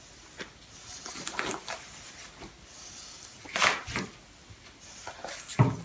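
Rabbit skin and fur being torn off the carcass by hand: short, scattered wet tearing and rustling sounds, with a louder rasp about three and a half seconds in and a soft thump about five and a half seconds in.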